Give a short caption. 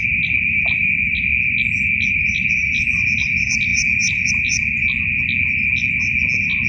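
Steady, high-pitched chorus of crickets and other night insects.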